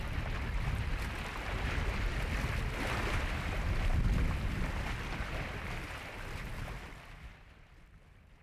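Wind rumbling on the microphone over small waves washing against the rocky lakeshore; it all fades out near the end.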